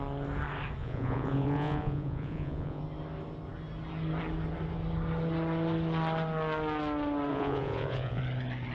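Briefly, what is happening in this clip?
MXS-RH aerobatic monoplane's piston engine and propeller droning overhead, the pitch sweeping up and falling away as the plane climbs, rolls and passes.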